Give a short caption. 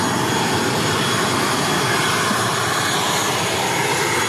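Turboprop airliner engine running on the ground.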